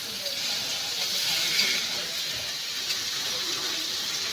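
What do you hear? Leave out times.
Mutton pieces sizzling as they fry in a large steel kadai, stirred with a metal spatula that gives a few light clicks against the pan.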